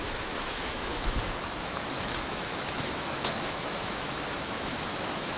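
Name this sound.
river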